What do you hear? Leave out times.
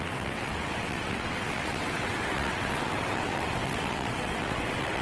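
Sea surf breaking on a pebble beach: a steady, loud, rumbling rush of waves that cuts in suddenly out of silence.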